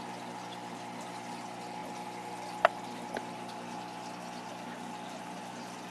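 Aquarium aeration bubbling with a steady hum from the tank equipment, interrupted by a sharp, loud click about two and a half seconds in and a fainter click half a second later.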